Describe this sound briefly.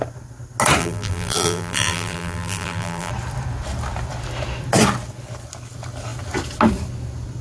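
A spatula stirring and scraping a thick fruit-cake batter against the side of a metal pot: scattered scrapes and knocks.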